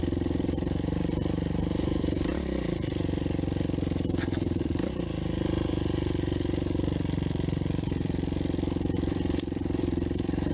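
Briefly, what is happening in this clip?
Engine of an off-road vehicle running steadily under way, its revs dipping and picking back up briefly several times.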